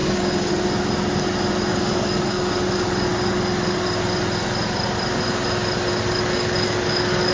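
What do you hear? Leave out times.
Night ambience: a steady mechanical hum under an even noisy background, with insects chirping in rapid high pulses.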